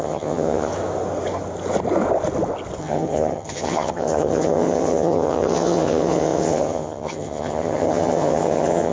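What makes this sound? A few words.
ocean waves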